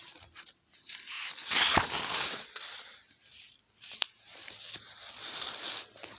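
Pages of a paperback textbook being flipped and turned by hand: paper rustling and crinkling in a couple of swells, with one sharp tick about halfway through.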